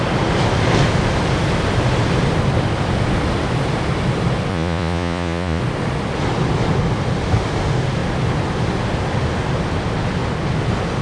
東清村, Koto island - On the coast
On the coast, Sound of the waves
Zoom H2n MS +XY
Taitung County, Taiwan, October 2014